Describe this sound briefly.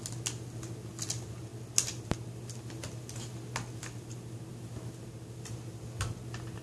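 Irregular light clicks and scrapes of a small screwdriver and fingers working at a laptop's plastic screen bezel as the bezel screws are taken out. A faint steady low hum runs underneath.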